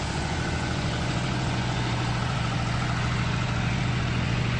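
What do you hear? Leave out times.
John Deere 5055E tractor's three-cylinder diesel engine running steadily under load, driving a paddy thresher whose drum and blower add to one continuous mechanical drone.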